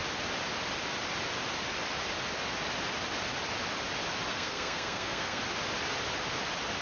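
Steady, even hiss like static, unbroken and unchanging throughout.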